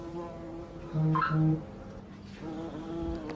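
A steady, pitched buzz that grows louder for about half a second midway through, then falls back.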